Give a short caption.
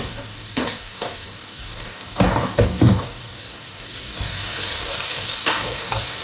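Diced mushrooms knocked and scraped off a plastic chopping board into a hot pot of frying vegetables.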